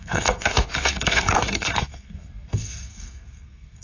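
Tarot cards being shuffled and handled: a quick run of crisp flicks and taps for about two seconds, then a brief soft slide a little before the end.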